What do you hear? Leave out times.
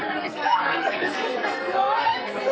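Many people talking at once: loud, overlapping chatter of a crowd of voices.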